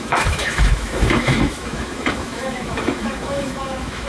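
Knocks and thuds of a person moving about and stepping up onto a bed: a sharp knock about a third of a second in, low thuds and small clicks over the following second, and another click a little past two seconds.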